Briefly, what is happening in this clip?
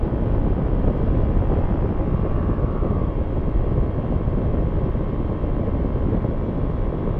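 Quad City Challenger II ultralight's engine and propeller running steadily in level flight, heard from inside the cockpit as a loud, even drone.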